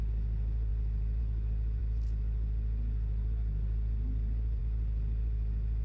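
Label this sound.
car engine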